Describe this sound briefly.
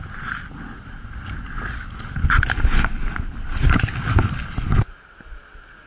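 Repeated knocks and rubbing against the camera, over a steady hiss of flowing river water.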